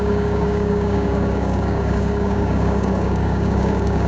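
8875 skid loader's engine running at a steady idle, heard from the operator's seat.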